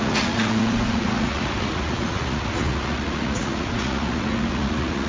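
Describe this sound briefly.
A Kawasaki R160B subway car standing at the platform, its air-conditioning and on-board equipment giving a steady hum with low tones. A few faint clicks sound over it.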